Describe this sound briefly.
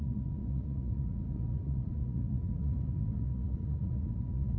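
Steady low rumble in the cabin of an Airbus A350-900 taxiing after landing: its Rolls-Royce Trent XWB engines are at idle, along with the cabin air. A faint thin whine sits over it.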